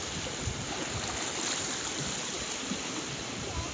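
Steady wash of small waves and sea noise.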